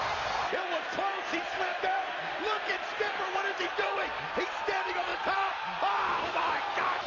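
Wrestling arena crowd noise: many voices shouting and cheering, with a few sharp knocks now and then. There is an abrupt change in the sound about half a second in.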